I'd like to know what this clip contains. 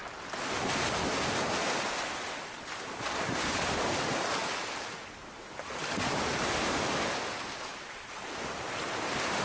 Waves recorded using Zoom H6